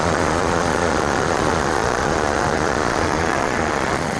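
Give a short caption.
Steady rushing of a waterfall pouring over rock ledges into a pool.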